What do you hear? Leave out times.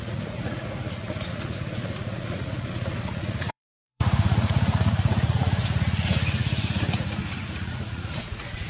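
A low motor-engine rumble with a fast, even pulse.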